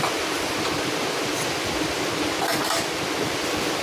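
Steady background hiss like a running fan, with a few faint ticks and then two sharp clicks in quick succession about two and a half seconds in, from parts of the chop saw being handled.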